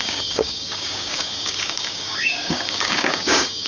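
Scattered clicks, taps and rustles of e-bike conversion parts and their packaging being handled, with a sharp tap about half a second in.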